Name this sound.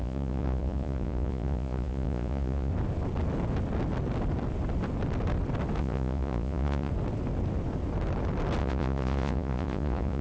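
wind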